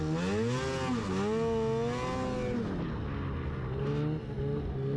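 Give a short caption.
Arctic Cat Catalyst 600 two-stroke snowmobile engine under way in powder, its pitch rising and falling again and again as the throttle is worked.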